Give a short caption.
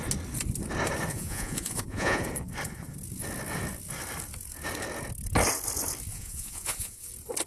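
Mountain bike tyres rolling through a thick layer of dry fallen leaves on a dirt trail, an irregular crunching and rustling, with the rider's breaths heard now and then.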